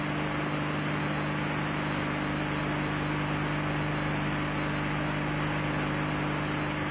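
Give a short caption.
Steady electrical mains hum, a few low tones held unchanging, over constant hiss. It is the noise floor of an old analogue video recording, with no other sound standing out.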